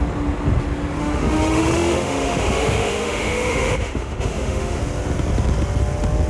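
Car engine at full throttle in a highway roll race, its pitch climbing steadily under hard acceleration over heavy road and wind noise. It breaks off a little past three and a half seconds in and climbs again more slowly.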